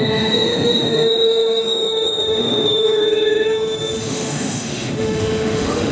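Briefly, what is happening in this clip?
Double-stack intermodal well cars rolling past, a steady rumble of steel wheels on rail with several high squealing tones from the wheels that waver and come and go.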